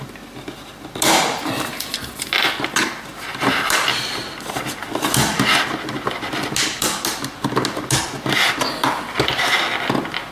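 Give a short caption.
A small screwdriver prying and scraping at the plastic case of a Browan MerryIoT helium hotspot, with irregular sharp plastic clicks as the clip-held bottom cover is worked loose.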